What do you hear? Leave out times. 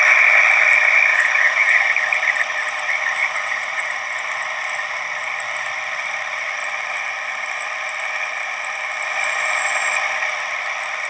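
Steady whirring, clattering mechanism of a projection machine on an old film soundtrack.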